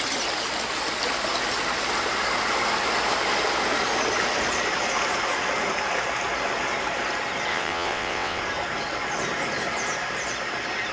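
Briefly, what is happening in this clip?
Wake from a passing small motorboat washing and lapping against a stony river bank.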